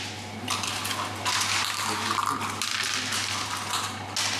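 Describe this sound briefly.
Checkers clacking and sliding on a wooden backgammon board in quick, irregular clusters of clicks as moves are played, with dice rolled onto the board, during fast play of long backgammon (nardy).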